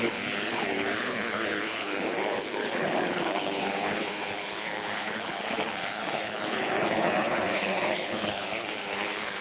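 Engines of several modified underbone race motorcycles revving at racing speed, their overlapping pitches rising and falling as riders work the throttle.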